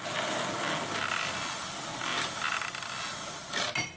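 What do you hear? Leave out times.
Hand-cranked drum carder turning, its wire-toothed drums combing through wool fleece.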